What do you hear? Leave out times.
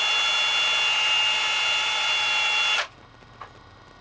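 Power drill running at steady speed with a whine, spinning a pencil clamped in its chuck against a hand-held file to sharpen the pencil's tip.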